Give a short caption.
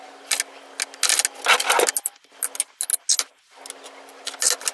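Metal kitchen tongs clicking and clinking against bowls and a wire rack while chicken breasts are dredged in flour and wet batter. Irregular sharp clicks and taps.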